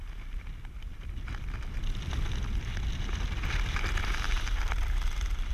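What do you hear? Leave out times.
Wind rushing over the microphone of a camera on a skydiver's helmet under an open parachute canopy, with crackling flutter of fabric.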